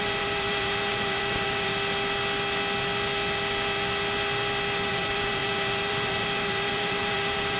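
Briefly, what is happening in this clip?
Steady hiss with several constant humming and whining tones: Cirrus SR22 cockpit noise during taxi, carried on the intercom audio feed. It does not change pitch or level throughout.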